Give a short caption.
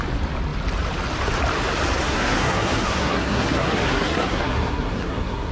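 Steady rush of water flowing out below a dam, an even noise with no break.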